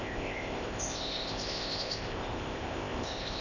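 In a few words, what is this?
wildlife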